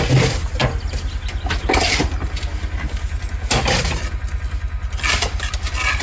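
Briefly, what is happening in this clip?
Mason's hammer knocking and tapping on schist stones in a stone wall.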